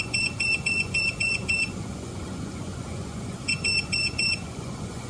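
UNI-T UT12M voltage detector in its magnetic-field mode beeping as a small magnet is held to its tip: a run of about seven short high beeps at about four a second, a pause, then four more, each run signalling a detected magnetic field.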